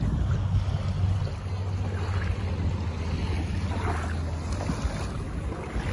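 Wind buffeting the microphone in a steady low rumble, with small waves lapping on a sandy shore in a few soft splashes.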